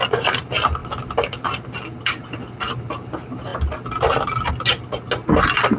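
Silicone spatula stirring and spreading cereal and nut party mix on a metal sheet pan: faint, scattered scrapes and clicks of the pieces shifting.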